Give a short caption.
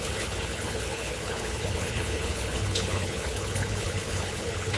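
Chicken curry simmering and bubbling in a pan.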